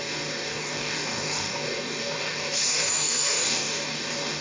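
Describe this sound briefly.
Scuba diver exhaling through a regulator underwater.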